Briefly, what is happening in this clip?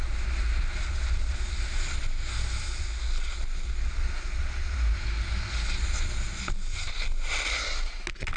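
A snowboard riding down a packed-snow slope: the board scraping and hissing over the snow under heavy wind rumble on the microphone, with a few sharp knocks along the way.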